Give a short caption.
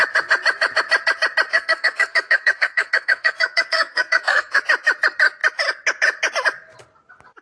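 Chukar partridge calling in long, fast runs of repeated clucking notes.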